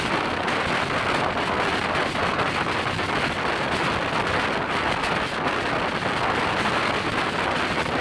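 Steady, loud wind rushing over the microphone of a camera on a motorcycle moving at road speed, covering the engine and tyre noise.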